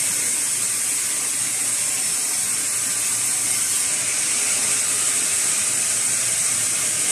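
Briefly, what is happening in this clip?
Large log band saw cutting lengthwise through a sugi (Japanese cedar) log on its carriage: a steady, loud, high hiss of the blade in the wood over the machine running.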